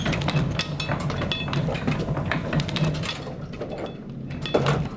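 Irregular clicks, knocks and rattles of a glass door being hurried shut and its handle worked, along with quick footsteps, over a low hum. A louder knock comes near the end.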